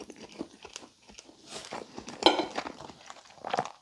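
A man chewing a mouthful of Swedish meatball close to the microphone: soft, wet mouth sounds and small clicks, a little louder about two and a half seconds in.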